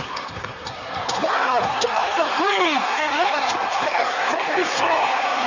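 Live basketball game sound on a hardwood court: the ball dribbled in sharp bounces and sneakers squeaking, over a continuous arena crowd. The crowd gets louder about a second in.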